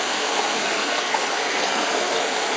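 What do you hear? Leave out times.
Fresh spring water bubbling out from under a rock and spilling over stones into a small stone-lined channel.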